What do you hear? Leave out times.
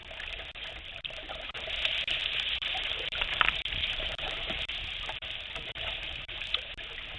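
Water trickling and splashing around a kayak as it is paddled through choppy lake water, with a few short sharp ticks.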